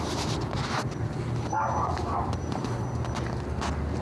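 Footsteps and scattered taps on a hard concrete floor, with a short, louder noise about two seconds in.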